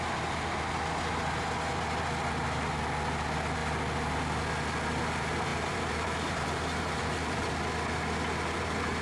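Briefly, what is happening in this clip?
Heavy diesel engine of earthmoving machinery running steadily under load.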